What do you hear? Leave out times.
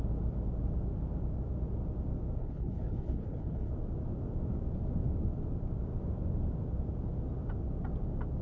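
Mercedes-Benz Actros 1848 tractor's inline-six diesel cruising at highway speed, heard inside the cab as a steady low drone of engine hum and road noise.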